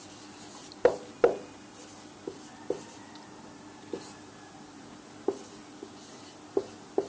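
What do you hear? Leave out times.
Marker pen writing on a whiteboard.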